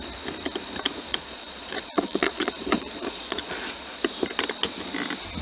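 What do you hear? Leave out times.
Small clicks and taps of plastic mounting tabs and screws being handled and fitted against a car's plastic console trim panel.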